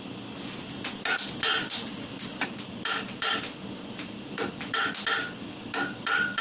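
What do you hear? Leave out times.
Hand hammer striking a chisel held on a hot steel leaf on a steel anvil plate, cutting the leaf's vein grooves.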